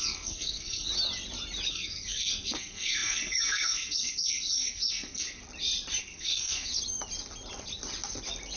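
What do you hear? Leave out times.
Scissors cutting and packing tape tearing as a taped cardboard parcel is opened, with scratchy rustling and scraping of the cardboard.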